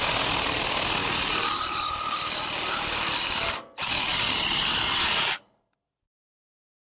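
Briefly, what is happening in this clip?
Battery-powered driver running in three bursts, backing bolts out.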